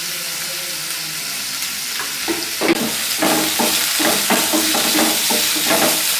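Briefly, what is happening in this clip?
Shredded cabbage and carrot sizzling as they fry in a nonstick pan, stirred with a wooden spatula that scrapes and clicks against the pan.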